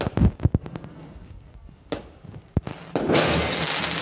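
Daytime aerial fireworks going off: a quick cluster of sharp bangs in the first second, two more single reports about two and almost three seconds in, then a dense, continuous rush of noise setting in just after three seconds.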